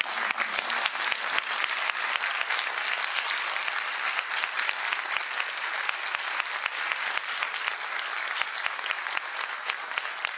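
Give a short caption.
Audience applauding.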